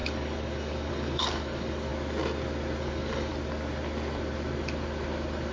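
A thin, dry potato chip strip cracks once, sharply, about one and a half seconds in, followed by a few faint light crunches and clicks, over a steady low room hum.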